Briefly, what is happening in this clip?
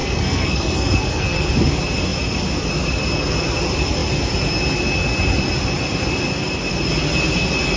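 Steady airliner ground noise at the gate: a continuous drone with a high, even whine on top.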